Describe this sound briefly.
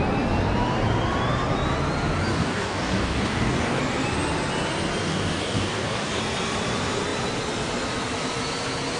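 DJI Phantom quadcopter drone starting up.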